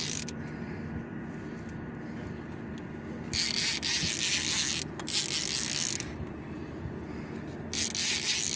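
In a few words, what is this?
fishing reel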